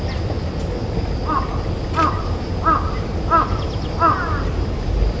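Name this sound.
crow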